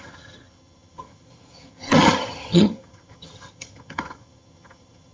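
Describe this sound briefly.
A plastic ddakji tile slapped down hard onto a foam play mat.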